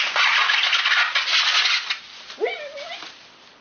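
Plastic bubble wrap and foam packing crinkling and rustling as it is pulled off a part by hand. It is busiest in the first two seconds and tapers off after.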